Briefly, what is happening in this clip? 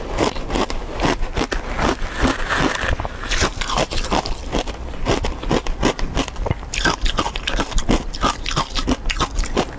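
Ice being bitten and chewed in the mouth: a dense, continuous run of sharp crunches and cracks.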